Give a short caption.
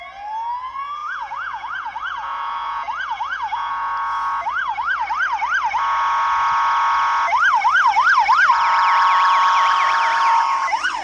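Fire engines' sirens on an alarm run.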